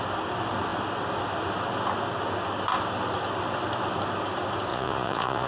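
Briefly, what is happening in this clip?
A small wire whisk stirring cocoa powder into cream in a ceramic bowl, with a few light ticks of the whisk against the bowl.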